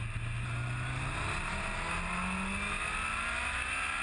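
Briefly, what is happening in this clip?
A 2005 Kawasaki ZX-10R's inline-four engine heard onboard over heavy wind rush at track speed.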